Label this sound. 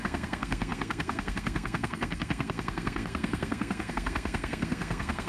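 helicopter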